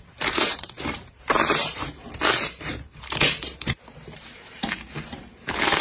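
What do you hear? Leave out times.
Hand squeezing and pressing a large sheet of blue slime: loud wet squelches in quick repeated bursts.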